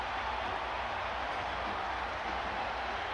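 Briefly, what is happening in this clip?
Stadium crowd cheering on an old TV football broadcast just after a long touchdown run, a steady noise of many voices.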